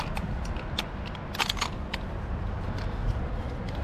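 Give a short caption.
Scattered sharp clicks and knocks at an irregular pace over a steady low rumble.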